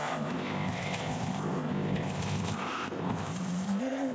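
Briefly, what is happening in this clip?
Mega truck's engine revving hard again and again.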